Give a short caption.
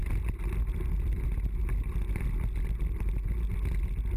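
Loud, constant wind rumble on an action camera's microphone during a fast mountain-bike descent, mixed with the rattle and rolling noise of the bike on a gravel track.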